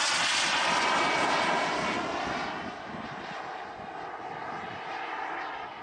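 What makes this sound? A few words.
jet engine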